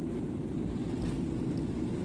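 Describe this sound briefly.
Cabin noise of a jet airliner decelerating on the runway just after touchdown, ground spoilers raised: a loud, steady rumble from the engines and the rolling wheels, with a few light rattles.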